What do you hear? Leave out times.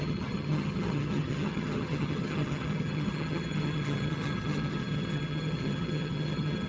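Freight train of tank cars rolling past a level crossing: a steady, loud rumble and clatter of wagon wheels on the rails, with several thin, high ringing tones held steady over it.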